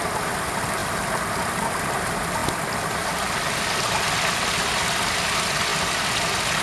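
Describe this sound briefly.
Waterfall.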